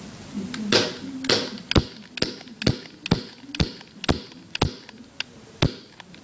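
Air Mag C11 CO2 airsoft pistol firing a string of about eleven sharp shots, each with a short hiss of gas. They come about two a second at first and slow to a few spaced shots near the end.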